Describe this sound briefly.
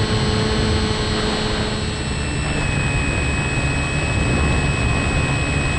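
Model aircraft motor running in flight, heard from an onboard camera, with wind rushing over the microphone.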